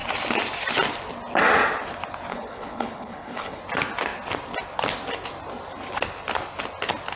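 A tarot deck being shuffled by hand. The cards rustle as they slide, give one louder swish about one and a half seconds in, then make a run of quick light clicks and taps as they are pushed from hand to hand.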